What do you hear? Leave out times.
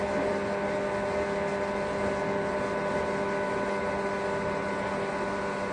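Running sound inside the cabin of a JR 115 series electric motor car (KuMoHa 115-302) at steady speed. The motors and gears give a steady hum of several fixed pitches over the wheel-and-rail rumble.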